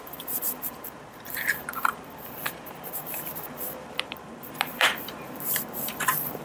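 A person eating close to the microphone: soft chewing and small clicks of a plastic fork, with one sharp click about five seconds in.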